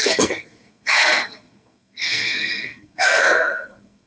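A woman breathing hard after a round of burpees: a series of heavy breaths in and out, about one a second, as she catches her breath and her heart rate comes down.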